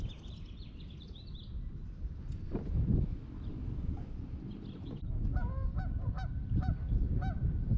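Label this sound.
goose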